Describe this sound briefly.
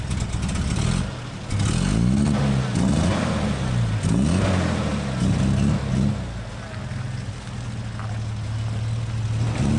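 Nissan GQ Patrol engine revving hard in repeated bursts, pitch climbing and falling with each push, as the 4x4 tries to climb a muddy hill with its tyres spinning in the mud.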